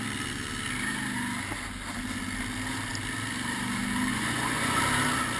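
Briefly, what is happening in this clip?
Can-Am Outlander ATV engine running under way, its revs rising and falling as it is ridden.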